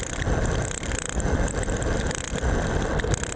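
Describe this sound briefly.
Seatpost-mounted camera rattling hard in its strap mount on a road bike descending at speed: a constant, irregular clatter of rapid knocks over the rushing wind and tyre noise of the descent.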